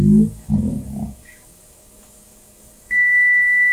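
Two short low-pitched bursts in the first second or so. Then, about three seconds in, a steady pure test tone of about 2 kHz starts abruptly: a calibration tape played back on a Sony TC-765 reel-to-reel deck at 3¾ inches per second, its pitch a touch under 2 kHz because the tape speed is close but not yet exactly set.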